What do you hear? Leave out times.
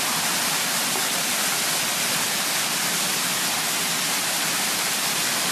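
Fountain water falling and splashing in a steady rushing hiss.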